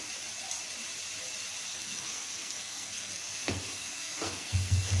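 Steady faint hiss, with two soft knocks in the second half and a few low thumps near the end as a ball of dough is dusted in flour and handled on a steel plate.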